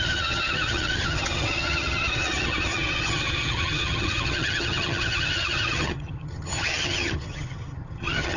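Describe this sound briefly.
Element RC Enduro Trailrunner RC crawler's electric motor and gearbox whining under load as it climbs a dirt bank, the pitch wavering with the throttle.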